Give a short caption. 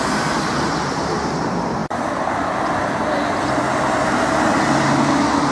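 Road traffic on a town street: cars passing, the tyre and engine noise swelling and fading.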